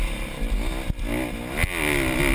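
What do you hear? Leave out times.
Honda CRF150R's four-stroke single-cylinder engine being ridden hard, its note rising and falling over and over through the gears. There are a few brief drops where the throttle is shut off.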